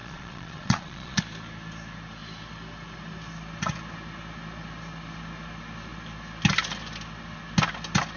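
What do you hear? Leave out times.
Popcorn kernels popping one at a time in a Todd English Robo Cooker.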